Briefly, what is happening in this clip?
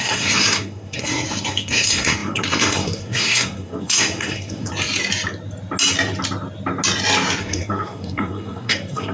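Spatula stirring a thin curry in a kadhai: irregular scrapes and knocks against the pan with liquid sloshing.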